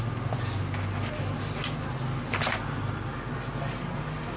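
Magazine pages being handled and turned, with two brief paper rustles about two and two and a half seconds in, over a steady low hum.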